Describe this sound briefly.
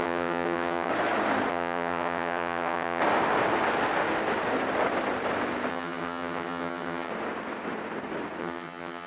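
Supermoto motorcycle engine running at road speed.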